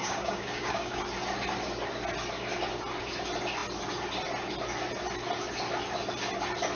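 Steady background hiss with a low hum underneath; nothing from the insects stands out.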